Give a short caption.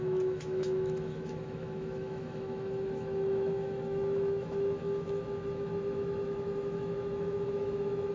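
Cabin noise of an Airbus A320 airliner taxiing.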